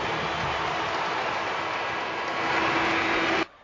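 Arena crowd cheering as a dense, steady wash of noise after a made basket, cut off suddenly near the end.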